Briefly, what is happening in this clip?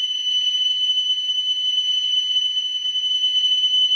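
A steady high test tone from a 3000 Hz speed-calibration tape, played by a Fisher-Price kids' cassette player through its small speaker. It sounds at about 2812 Hz instead of 3000, a sign that the tape is running slow.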